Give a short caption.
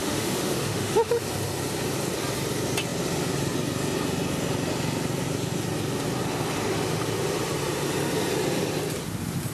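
Nasi goreng (fried rice) sizzling in a large wok over a gas flame while it is stirred and tossed with a metal spatula.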